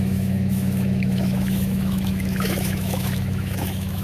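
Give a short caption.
Kayak paddle strokes dipping and dripping water beside an inflatable kayak, irregular small splashes, over a steady low hum.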